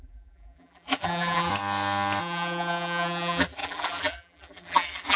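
Microwave-oven-transformer spot welder buzzing loudly and steadily for about two and a half seconds while welding thin metal sheets, then cutting off sharply. A few clicks come just before it starts, and light metal clatter follows.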